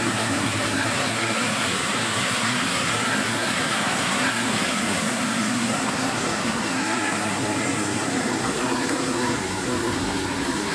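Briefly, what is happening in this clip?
Hino tanker truck's diesel engine pulling steadily up a steep climb as the truck approaches and passes.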